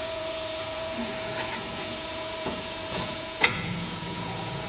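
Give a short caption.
Eight-tube evaporator tube bending machine at work.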